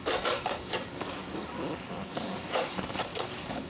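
Sharp plastic clicks and taps as a white plastic clock movement is set into a wooden cuckoo clock case and its mounting screws are tightened: a quick run of about five clicks in the first second, then a few more scattered later.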